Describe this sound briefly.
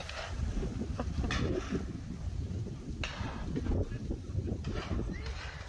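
Shotguns firing repeatedly at irregular intervals as driven pheasants fly over the line of guns, each shot a sharp bang. Heavy wind rumble on the microphone throughout.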